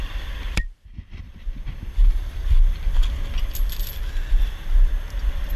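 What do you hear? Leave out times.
Heavy steel tow chain rattling and clanking as it is handled and hung against a truck's frame, in several bursts of metal-on-metal clinks, over a low steady rumble.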